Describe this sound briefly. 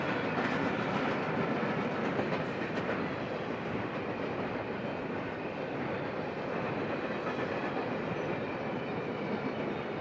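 Freight train diesel locomotive horn: two short blasts.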